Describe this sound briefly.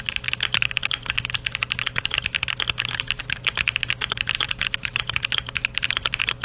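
Steady, rapid typing on an OwLab Voice65 custom mechanical keyboard with a polycarbonate plate, foam-dampened case, lubed and filmed 67g C³ Tangerine V2 linear switches and PBT keycaps.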